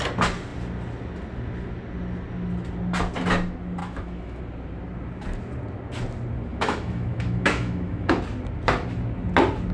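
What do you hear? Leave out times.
Chinese-built ship's engine running loudly and steadily in its engine room.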